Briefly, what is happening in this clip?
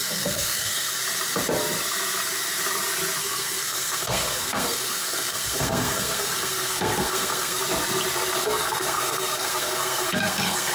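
Tap running steadily into a stainless steel sink during hand dishwashing, with about a dozen sharp clinks and knocks of dishes against the sink and each other.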